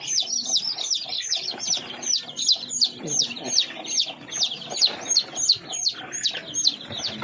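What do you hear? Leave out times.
A group of young chicks peeping: a constant run of short, high, falling peeps.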